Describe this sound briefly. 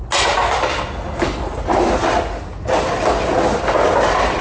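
Extension cord being wound by hand onto a plastic Cordpro cord storage reel: uneven spurts of plastic rubbing and rattling as the reel turns and the cord slides in.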